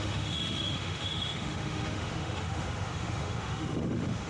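Street traffic heard from a moving vehicle: a steady low engine hum, with two short high beeps in the first second and a half. A louder rumble comes about four seconds in as an oncoming bus passes close by.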